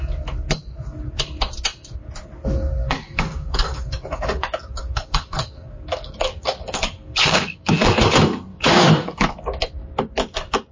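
Cordless impact driver running a bracket bolt down into a nylock nut held by a box wrench, in two short loud bursts about two-thirds of the way in. Before that, small metal clicks and taps of the hardware and wrench being fitted.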